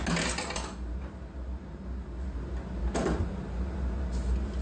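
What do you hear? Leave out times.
Metallic clinks and knocks against a stainless steel mixing bowl.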